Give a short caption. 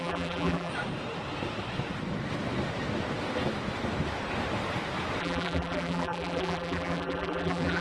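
South Western Railway electric multiple unit running past on the station approach tracks: a steady rumble of wheels on rail with a few short, high squeals.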